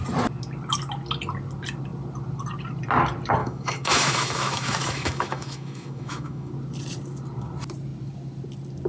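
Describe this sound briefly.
Kitchen counter handling while making a latte: sharp clinks and knocks of a ceramic mug and bottles set down, and liquid poured into the mug, over a low steady hum.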